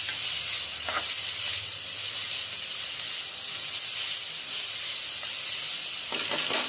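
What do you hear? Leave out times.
Chopped onions with green chillies and tomatoes sizzling as they fry in a pan, stirred with a spoon that knocks against the pan a few times. They are being fried until the raw smell goes.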